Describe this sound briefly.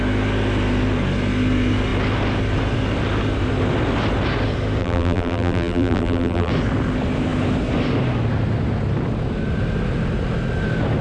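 Polaris ATV engine running under way, its pitch drifting up and down as the throttle changes, over a haze of riding noise.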